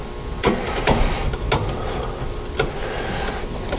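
A screwdriver working the low-voltage screw terminals on a gas furnace's control board while wires are fed in: about four light, sharp clicks, irregularly spaced, the first the loudest.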